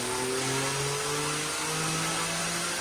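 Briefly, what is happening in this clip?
Turbocharged Hyundai Genesis Coupe 3.8 L V6 making a full-throttle pull on a chassis dyno.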